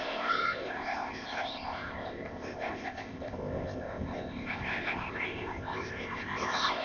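Several people's voices talking and calling out over one another, with no single clear speaker.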